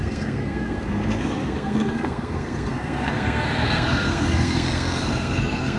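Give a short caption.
City street traffic: cars and motor scooters passing on a cobbled road, a steady low rumble.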